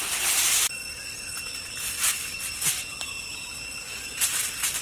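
Aluminium foil crinkling under hands, stopping abruptly about a second in. Then a steady chorus of insects trilling at several high pitches, with a few short crinkles and taps as a snake's body is laid on the foil.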